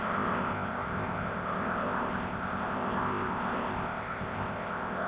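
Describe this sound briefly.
Quadcopter drone's motors and propellers buzzing steadily, their pitch wavering up and down as the drone manoeuvres.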